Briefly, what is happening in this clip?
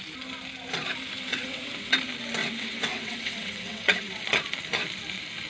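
Chopped garlic and onion sizzling in hot oil in a pan while a metal spatula stirs them, scraping and clicking against the pan many times at an uneven pace.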